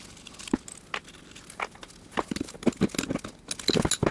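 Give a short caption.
Socket ratchet clicking as bolts on a steel belt-grinder platen arm are loosened, with metal knocks and clinks as the steel arm and its parts are handled.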